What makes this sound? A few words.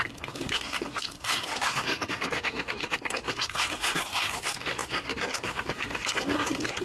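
person eating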